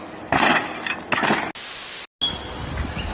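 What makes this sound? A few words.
bike crash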